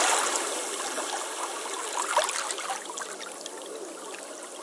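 Running water trickling and gurgling, gradually fading out.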